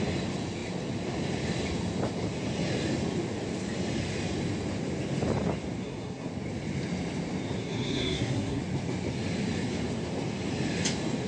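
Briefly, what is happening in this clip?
Container wagons of an intermodal freight train passing at speed.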